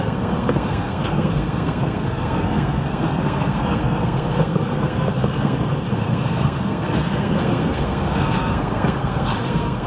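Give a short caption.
Boxcars and tank cars of a passing freight train rolling by on the rails.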